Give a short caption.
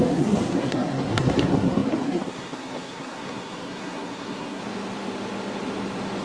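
A PDQ LaserWash 360 touchless car wash arm spraying water onto the car, heard from inside the cabin.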